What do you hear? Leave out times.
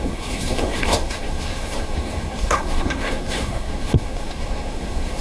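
Hands handling a plastic Holga 120WPC pinhole camera.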